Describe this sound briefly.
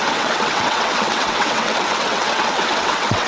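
Shallow rocky stream rushing steadily over stones, a constant hiss of flowing water.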